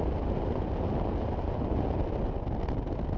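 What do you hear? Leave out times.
Loud, steady wind rushing over the camera's microphone during paraglider flight.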